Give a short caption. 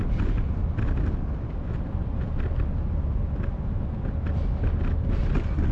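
Ride noise from a camera mounted on a moving bicycle: a steady low rumble of wind on the microphone, with frequent clicks and creaks from the bike and mount jolting over the road.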